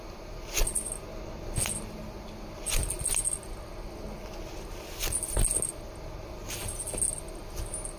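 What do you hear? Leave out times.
A small cat collar bell tinkling faintly on and off as the cat moves, with several short sharp clicks scattered through.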